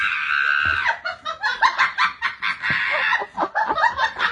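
People laughing hard and high-pitched, in two long peals with short choppy bursts between.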